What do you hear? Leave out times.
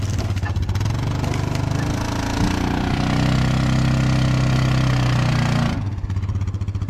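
Side-by-side UTV engine running as the machine pulls out old fence.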